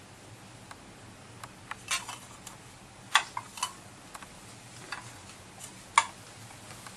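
Plastic water bottles and caps handled and set down on a glass tabletop: a handful of sharp clicks and light knocks, the loudest about three seconds in and again about a second before the end, over a steady low hum.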